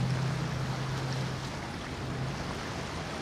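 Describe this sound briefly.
Motor yacht passing at speed.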